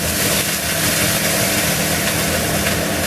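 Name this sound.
running water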